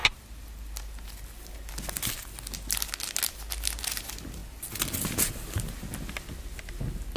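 A clothing label with a spare button attached crinkling and rustling as a cat paws and bites at it, in irregular bursts, the sharpest about a quarter second in and near the end.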